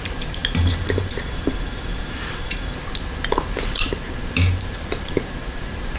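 Close-up eating sounds of a person tasting soft yogurt from a spoon: scattered wet mouth clicks and lip smacks, with two soft low bumps, and the spoon scooping from a plate near the end.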